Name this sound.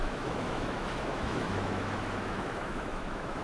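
rain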